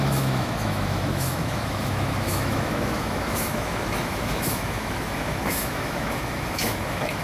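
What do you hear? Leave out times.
Toyota forklift's engine running as it drives off with a sawn slab on its forks.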